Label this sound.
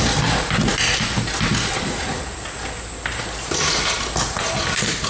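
floor scraping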